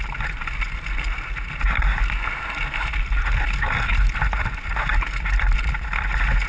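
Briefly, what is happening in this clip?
Mountain bike riding down a rough dirt and rock trail: knobby tyres crunching over dirt and stones, and the bike rattling and clattering with many sharp knocks over bumps, over a low rumble of wind on the helmet-mounted microphone.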